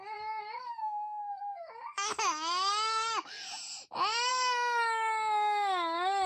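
A two-year-old toddler crying loudly in protest at being put to bed: a short cry, then long high wails from about one and a half seconds in, the last one wavering up and down in pitch near the end.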